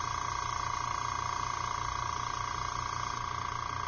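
Fujima mini airbrush compressor running with a steady hum while compressed air hisses out of the open airbrush, bled off so the regulator can be set to working pressure. The hiss stops about three seconds in, while the compressor keeps running.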